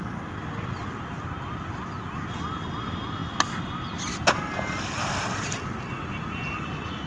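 Steady outdoor rumble with a faint wail repeating several times a second. About four seconds in comes a sharp crack and then a second of splashy hiss, as a thrown plastic bag of rubbish lands in the river.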